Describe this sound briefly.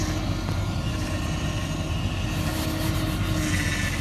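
Range Rover L322 running at low revs as it crawls slowly over a rocky dirt trail, heard from outside the vehicle.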